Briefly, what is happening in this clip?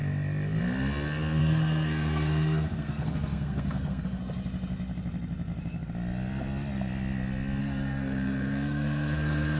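Small youth ATV engine running and revving up and down again and again as the quad is ridden around.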